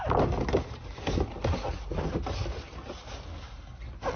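Folded paper gaming map rustling and crackling as it is handled and flattened by hand, with a loud crackle about half a second in, then thinning out and stopping near the end.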